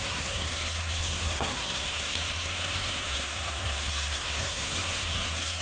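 Leafy greens sizzling in oil in a stainless-steel skillet on an induction cooktop, being stirred and turned with a metal spoon and a wooden spatula as they wilt down. A steady hiss with a low hum underneath, and one light click of the utensils about a third of the way in.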